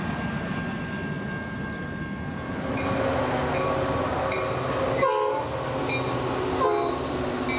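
A steady low hum for about three seconds gives way to passing trains: a double-stack freight train and a Metra bilevel commuter train rolling by on adjacent tracks, with rail and wheel noise. A short train horn note sounds about five seconds in.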